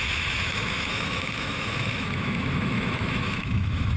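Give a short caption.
Airflow buffeting the camera's microphone during descent under an open parachute canopy.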